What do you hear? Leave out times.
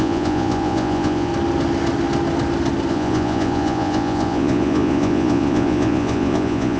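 Heritage diesel locomotive engine running.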